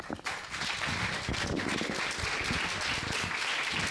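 Audience applause, starting about half a second in and going on as a steady patter of claps.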